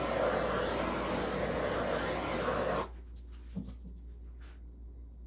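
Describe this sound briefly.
Handheld torch flame hissing as it is played over wet epoxy resin.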